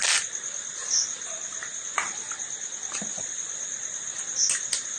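Steady high chirping of crickets in the background, with a few soft clicks and rustles of a small jewellery box being handled. The loudest rustle comes right at the start, and there are two quick clicks near the end.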